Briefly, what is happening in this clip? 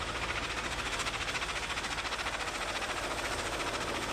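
Narrow-gauge locomotive running with a short train, its engine making a steady, fast-beating mechanical sound.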